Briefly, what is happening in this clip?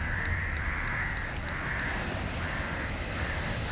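Crows cawing, one call after another, over a steady low rush of surf and wind.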